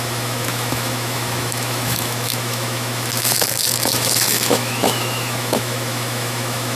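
Dry crackling and rustling of loose hay as a baby capybara and a guinea pig shuffle over it, in a dense cluster lasting about a second and a half in the middle. It is followed by a faint short squeak and a single sharp click.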